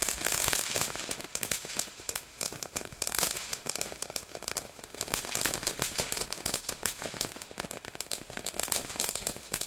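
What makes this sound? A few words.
firework fountain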